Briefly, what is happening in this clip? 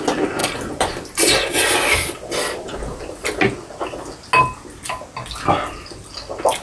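Black-bean-sauce noodles (jjajangmyeon) being slurped and chewed: wet sucking slurps in irregular bursts.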